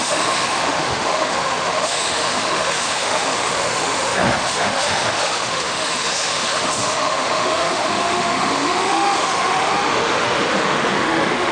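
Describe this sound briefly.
Peterbilt 520 garbage truck with a Heil STARR automated side-loader running at the curb: the engine and the arm's hydraulics run continuously with a steady high whine.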